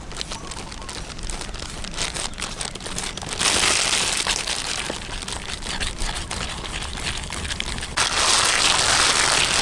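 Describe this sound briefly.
Plastic-gloved hand mixing and squeezing a grated potato mixture in a metal bowl.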